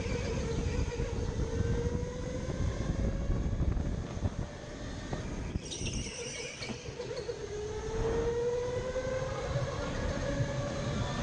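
Electric go-kart motor whining, its pitch rising and falling with speed, over a rumble of wheels and wind noise on the microphone. About five and a half seconds in there is a brief high squeal of the tyres sliding through a tight turn.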